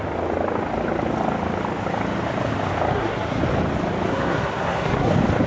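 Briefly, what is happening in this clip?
Eurocopter EC135 police helicopter flying low overhead: a steady drone of rotor and turbines with the rotor's low beat underneath, swelling and easing a little as it circles.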